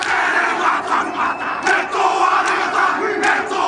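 The All Blacks rugby team performing the haka: many men shouting the Māori war chant together, with stadium crowd noise, as a dense steady wall of voices.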